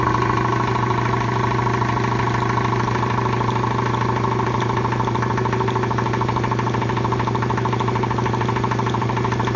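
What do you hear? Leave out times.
Belt-driven air compressor pump running steadily, driven by a Vevor 2 hp electric motor under load.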